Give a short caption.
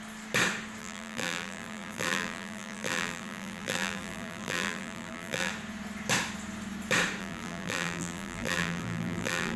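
Large plastic container lids played as a homemade drum with thin sticks.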